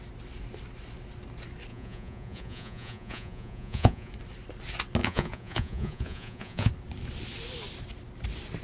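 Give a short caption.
Trading cards being handled: cards slid and flipped through in the hands and set down on the table, with quiet rustling and scattered sharp taps.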